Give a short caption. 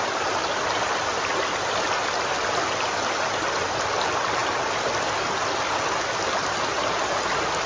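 Shallow stream running over a stony, pebbly bed, a steady babble of water.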